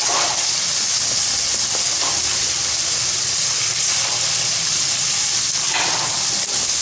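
Spice paste (masala) sizzling steadily as it fries in oil in a non-stick karahi, at the bhuna stage where the oil begins to separate and rise. A wooden spoon stirs and scrapes through it a few times.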